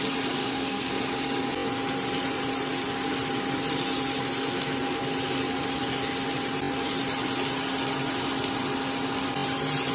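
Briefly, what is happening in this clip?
Steady hum of an induction cooktop's cooling fan and coil, with a continuous hiss of pineapple skewers sizzling in butter in a non-stick pan.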